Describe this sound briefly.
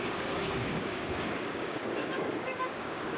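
Boeing 787-9 Dreamliner jet engines on final approach as the airliner passes low overhead.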